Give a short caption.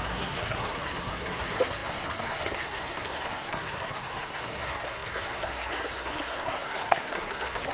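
Steady rushing of flowing water.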